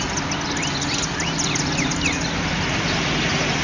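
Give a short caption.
Vehicle engine and street traffic noise.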